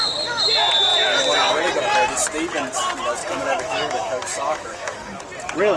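Referee's whistle blowing a steady, shrill blast of about a second and a half that dips slightly in pitch partway through, signalling the play dead. Many voices of players and spectators talk and shout around it.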